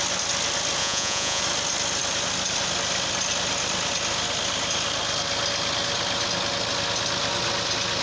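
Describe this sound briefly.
Massey Ferguson MF 240's three-cylinder diesel engine running steadily, driving a tubewell pump by belt from its pulley.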